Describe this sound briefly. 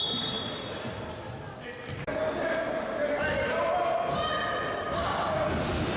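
A basketball being dribbled on a hardwood gym floor during live play, under steady shouting and talk from players, coaches and spectators, echoing in the gymnasium.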